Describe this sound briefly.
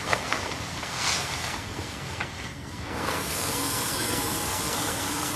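Soft rustling of bedding with a few light knocks as a man gets out of bed.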